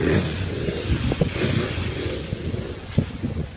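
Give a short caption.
KTM 1190 Adventure R's V-twin engine running and revving, rising and falling in pitch, with a few sharp knocks on the phone's microphone.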